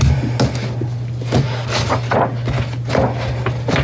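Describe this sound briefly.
A hardcover sketchbook being opened and its paper pages handled on a wooden desk: scattered soft knocks and paper rustles.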